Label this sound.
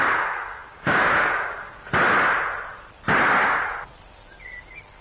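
gun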